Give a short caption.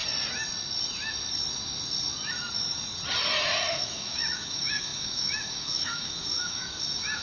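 Small songbirds chirping and calling.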